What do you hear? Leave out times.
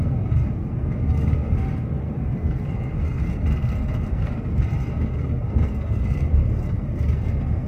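A car driving, heard from inside the cabin: a steady low rumble of engine and tyres on the road.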